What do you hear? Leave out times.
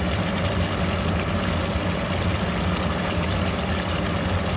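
Potato and pea curry in tomato gravy simmering in a pot on the stove, a steady bubbling sizzle, with a low steady hum underneath.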